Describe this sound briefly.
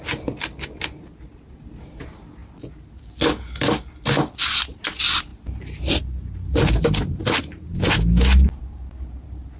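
A kitchen knife chopping garlic cloves on a plastic cutting board, making irregular runs of short sharp knocks.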